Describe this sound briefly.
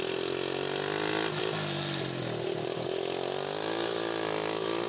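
Engine of a Chinese Nitro 125 cc automatic quad (ATV) running on the move, its pitch rising and falling with the throttle.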